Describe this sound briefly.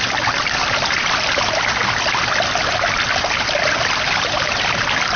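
Small natural spring-water trickle running steadily, a light, high splashing babble.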